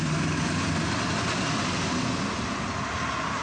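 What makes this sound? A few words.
water tap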